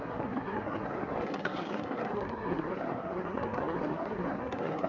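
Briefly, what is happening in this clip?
Yamaha XTZ 750 Super Ténéré's parallel-twin engine running steadily under way, mixed with wind rush on the microphone, as the motorcycle rides through a tunnel.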